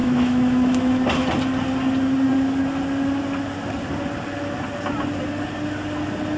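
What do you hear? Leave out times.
Slam-door electric multiple unit heard from inside the carriage, its traction motor whine rising slowly in pitch as the train gathers speed over a steady bed of running noise.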